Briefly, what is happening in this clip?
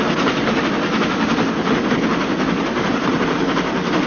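Steam locomotive working hard: loud, rhythmic exhaust beats with hiss, the beats coming quicker as it goes.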